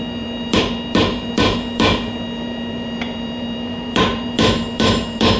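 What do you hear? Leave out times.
Hand hammer striking a red-hot axe head on a steel anvil in bursts of sharp, ringing blows, flattening the round socket into an oval.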